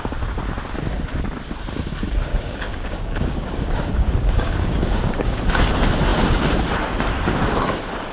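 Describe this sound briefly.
Skis scraping and sliding over chopped-up snow with wind rushing over the microphone.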